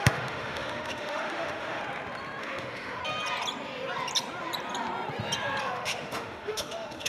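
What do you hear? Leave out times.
Live basketball game sound in a gym.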